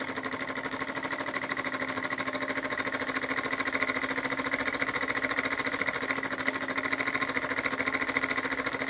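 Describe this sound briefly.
Hecton M53 model steam engine, made by Hobran Engineering around 1925, running steadily at speed with a rapid, even beat.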